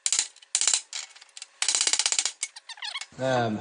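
Ball-peen hammer striking a punch set against the old bearing race inside an Allis-Chalmers D17 front wheel hub, in quick runs of metallic blows: two short bursts, then a longer rapid run about two seconds in. The blows are driving the stuck race out of the hub.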